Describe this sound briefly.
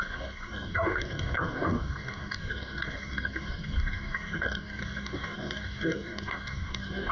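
Underwater ambience picked up by a submerged action camera: a steady, muffled low rumble of moving seawater with frequent faint, irregular clicks and crackles.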